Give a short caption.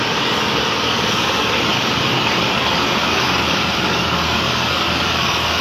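Rusi 520 tractor's diesel engine running steadily under load while hauling a heavily loaded trailer.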